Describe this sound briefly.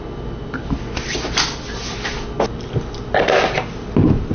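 Metal spoon stirring oatmeal and protein powder in a glass bowl, clinking and scraping against the glass in quick, irregular strokes.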